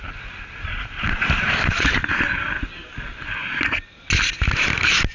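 Irregular knocks, thumps and rubbing: handling noise from a wearable action camera being jostled, with a close cluster of heavier thumps near the end.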